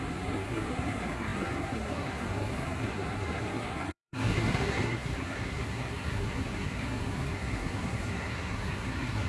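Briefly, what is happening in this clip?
Glass tempering production line running: a steady, even machine noise.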